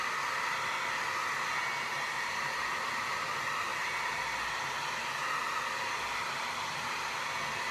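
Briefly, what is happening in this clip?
Handheld hair dryer running steadily, a constant rush of air with a steady motor whine, blowing on wet matte paint to dry it.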